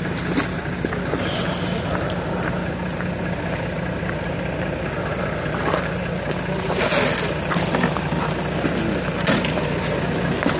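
Heavy truck engine running steadily, with a brief hiss about six and a half seconds in and a few sharp knocks near the end.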